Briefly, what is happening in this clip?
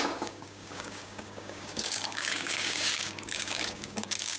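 Baking paper rustling and crinkling under a baked potato rösti as the sheet is pulled and straightened on a wooden board.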